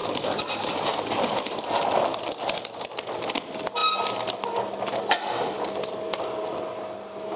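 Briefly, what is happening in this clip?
Electric cement mixer running with a steady motor hum while its drum is tipped and a wet 1:4 cement-and-sand mortar pours out onto brick rubble, with two short squeaks along the way.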